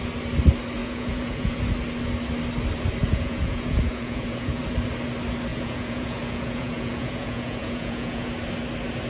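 Steady machine-like hum with a constant low tone under a faint hiss, like a room fan or air conditioner. Several dull low thumps in the first half, the loudest just under half a second in.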